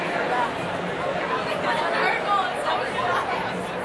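Crowd chatter in a large indoor hall: many overlapping voices at a steady level, with no single clear speaker.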